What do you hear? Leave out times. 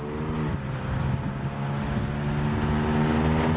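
A car drives past on the street.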